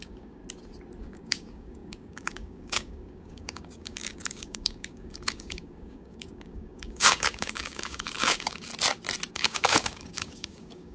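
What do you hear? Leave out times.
A baseball card pack's wrapper being handled and torn open by hand, crinkling and crackling.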